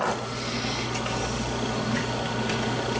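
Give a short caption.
Light clicks and taps of fingers and a plastic spudger working at an opened Garmin GPS unit's plastic case and ribbon-cable connector latch.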